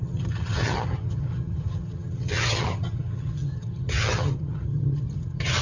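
A hand sweeping dry sand and cement dust across a concrete floor, gathering it into a heap: four scraping swishes about a second and a half apart.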